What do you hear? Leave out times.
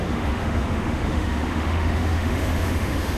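Road traffic and double-decker bus engines running, a steady low rumble under a constant haze of traffic noise.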